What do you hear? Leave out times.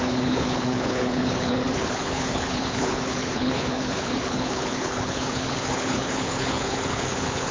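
RC model airplane's motor and propeller running steadily in flight, heard from a camera on the plane: a constant drone with a high whine that wavers slightly in pitch.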